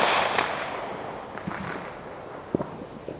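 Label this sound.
firework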